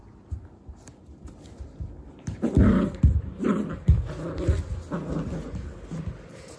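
Kooikerhondje puppy playing rough with a soft doll toy, shaking it: a run of thumps from the toy and paws on the carpet starting about two and a half seconds in, loudest at the first, mixed with short dog sounds.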